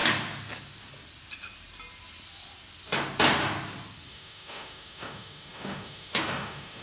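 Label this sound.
plasma cutter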